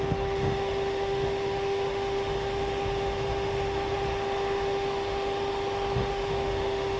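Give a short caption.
Small electric motor of a restored rechargeable box fan running with a steady whine.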